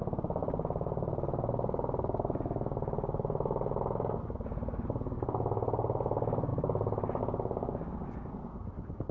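Motorcycle engine running at low speed with a rapid, even pulse. It is louder in stretches of a few seconds, dips about four seconds in, and drops again near the end.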